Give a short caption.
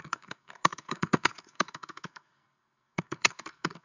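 Typing on a computer keyboard: a quick, irregular run of key clicks.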